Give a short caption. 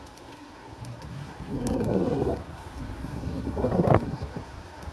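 Wind rumbling on the microphone of a moving bicycle, with tyres rolling on pavement.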